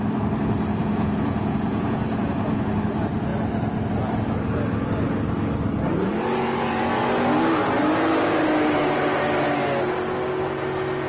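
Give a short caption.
Two drag-racing muscle car engines held at a steady rpm on the starting line.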